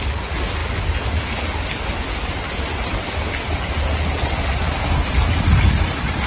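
Fountain jets splashing steadily, water shooting up and falling back into the basin in a continuous hiss.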